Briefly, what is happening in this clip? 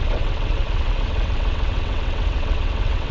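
John Deere tractor's diesel engine idling steadily, with a few sharp clicks on top.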